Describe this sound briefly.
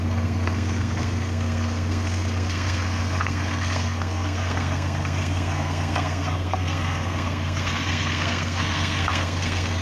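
Steady low engine hum with a steady higher tone above it, like a diesel idling.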